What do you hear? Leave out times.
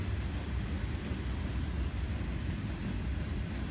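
Freight cars of a Norfolk Southern manifest train rolling past: a steady heavy rumble of steel wheels on rail, with a rhythmic clicking of wheels over rail joints.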